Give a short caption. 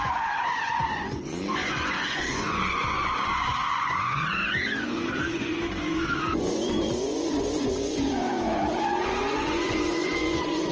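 Rally car engine running hard and revving up and down.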